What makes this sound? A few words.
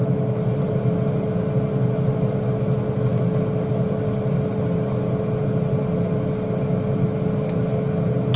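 kitchen fan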